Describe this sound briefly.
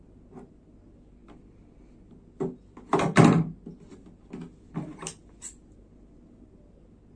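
Scissors snipping through rubber hose, cutting it into small rings.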